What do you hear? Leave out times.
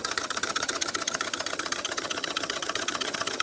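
Homemade single-cylinder piston engine with a cam-operated valve and flywheel, running steadily on vacuum with a rapid, even mechanical clatter; it is pretty quiet. The refrigerator compressor that supplies the vacuum hums alongside it.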